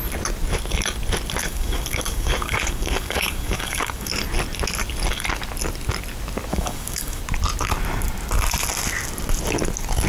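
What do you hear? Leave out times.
Biting and chewing a caramelised kouign-amann: crackly crunching of the crisp sugary crust, with dense small crackles throughout.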